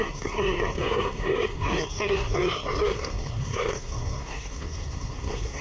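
A frog calling: a faint run of about eight short, pitched notes, roughly three a second, then one more note about a second later.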